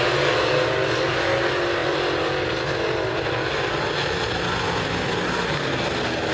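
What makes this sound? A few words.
race car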